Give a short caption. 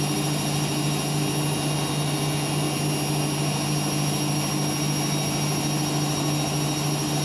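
Siemens front-loading washing machine running steadily, a constant hum with a high whine above it that holds the same pitch throughout.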